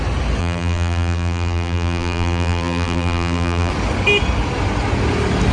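Steady low rumble of nearby road traffic, with a short horn-like toot about four and a half seconds in.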